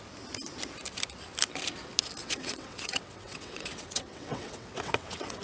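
Knife blade cutting and scraping along a thin split stick of dry wood: a run of short, sharp strokes at uneven intervals.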